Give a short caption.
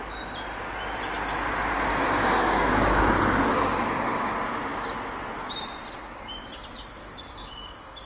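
Small songbirds, Japanese tits among them, calling and singing in short, high repeated phrases from the treetops. Two vehicles pass, each a broad swell that rises and falls.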